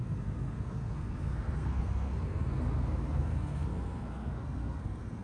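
Road traffic, with a car passing close by and swelling to its loudest about three seconds in, over a steady low rumble.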